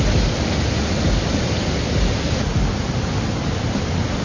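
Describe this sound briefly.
Steady rush of a fast-flowing mountain river running white over rocks, an even noise with no breaks.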